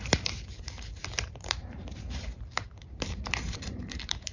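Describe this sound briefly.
Folded origami paper rustling and crinkling faintly as fingers tuck the units of a modular paper star together and press their creases, in many short scratchy rustles and ticks.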